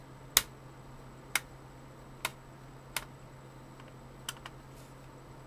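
Sharp plastic clicks and taps from a screwdriver working the captive screws of a Dell Inspiron 1525's bottom access door, six of them spread over about five seconds, the loudest about half a second in. A low steady hum lies under them.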